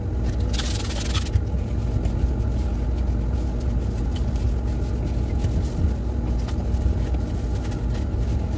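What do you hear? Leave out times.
A cloth rag wiping and scrubbing the plastic inside of a refrigerator, with a few short scrapes of the cloth, over a steady low hum.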